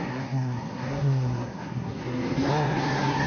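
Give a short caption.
A car engine revving up and down.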